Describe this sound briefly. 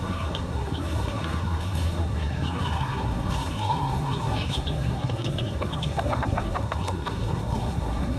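Chickens clucking.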